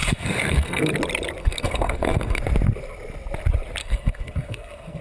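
Swimming-pool water sloshing and gurgling around a camera held at or below the surface, with irregular knocks and thumps from the camera moving through the water.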